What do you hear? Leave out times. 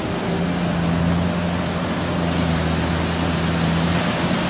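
A vehicle engine running steadily with a low hum over a steady background hiss.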